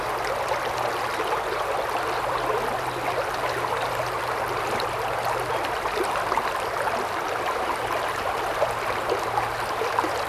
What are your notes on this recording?
The sound of water streams, Zoom H2n MS+XY